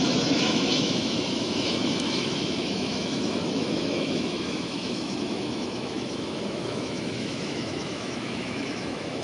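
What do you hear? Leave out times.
Airbus A350-900's two Rolls-Royce Trent XWB turbofans at take-off power during the take-off roll, heard as a steady distant rumble with a faint high whine.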